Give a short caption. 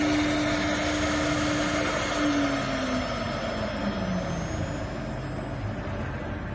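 Electric spindles of a three-spindle CNC router running over cutting noise, with a steady whine.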